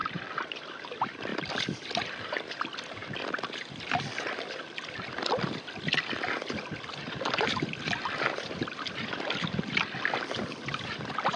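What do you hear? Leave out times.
Wooden paddle blades dipping and splashing alongside a skin-on-frame kayak, with water trickling and dripping between strokes.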